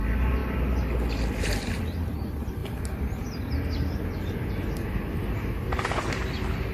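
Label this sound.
birds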